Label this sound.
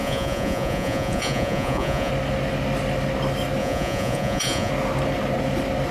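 spoon and bowl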